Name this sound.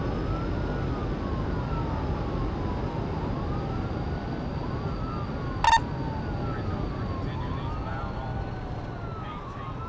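police siren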